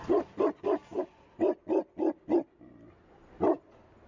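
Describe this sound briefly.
Tibetan mastiff barking.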